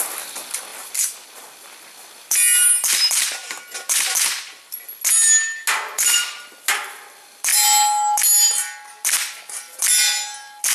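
A string of pistol-caliber carbine shots fired in quick succession from about two and a half seconds in, roughly one or two a second. Many are followed by a short ringing tone from a steel target being hit.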